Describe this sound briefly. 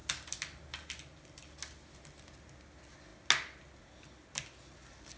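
Plastic screen bezel of an HP Envy laptop being pried off with a plastic pry tool.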